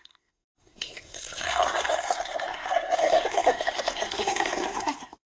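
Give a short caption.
Ice cubes clinking as they are dropped into glass tumblers.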